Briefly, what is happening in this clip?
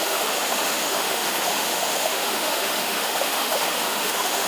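Steady rush of river water flowing, with a faint high-pitched trill coming and going and a couple of soft ticks.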